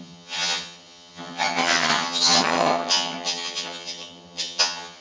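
Metal hand tools clinking and rattling while a crank puller is worked onto a bicycle crank arm. The loudest clatter comes midway, with a few sharp clicks near the end.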